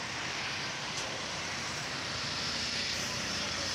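Steady vehicle engine and traffic noise with no distinct events, heard as a car is driven slowly aboard an enclosed car carrier.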